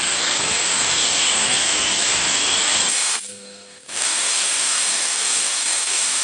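Bench grinder wheel grinding a steel knife blade: a steady harsh hiss. It breaks off for about half a second a little past halfway, leaving the grinder motor's hum, then the grinding resumes.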